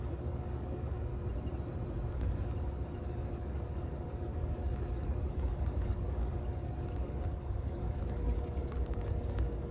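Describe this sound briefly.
Tokyu city bus heard on board while in service.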